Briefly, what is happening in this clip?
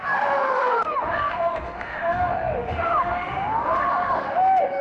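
Live game sound of indoor basketball in a gym hall: a ball dribbling, short pitched squeaks, players shouting, all echoing in the hall.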